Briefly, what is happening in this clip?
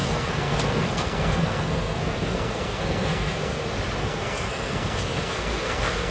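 Freight train tank cars rolling across a steel girder bridge: a steady low rumble and clatter of wheels on the rails, slowly easing.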